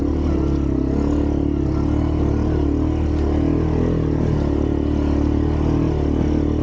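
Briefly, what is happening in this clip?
ATV engine running.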